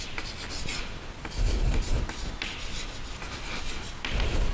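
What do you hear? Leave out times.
Chalk writing on a chalkboard: faint scratching with light ticks of the chalk as words are written.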